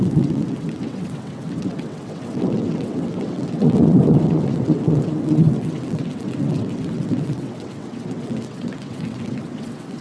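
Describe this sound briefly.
Thunder rolling over steady rain.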